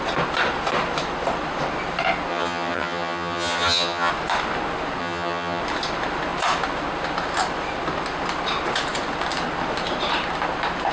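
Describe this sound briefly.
Screwdriver working screws out of a Nikon SB900 flash's plastic housing: irregular small clicks and ticks of metal tool on screw and plastic as parts are handled.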